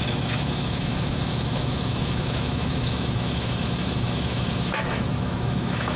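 Beef burger patties sizzling steadily on the grate of a portable Weber grill. About four and a half seconds in there is a sharp click as the grill lid shuts, and the sizzle after it is duller and quieter.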